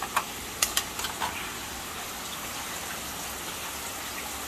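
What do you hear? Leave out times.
Steady trickle and bubble of aquarium water running through the tanks, with a low steady hum beneath.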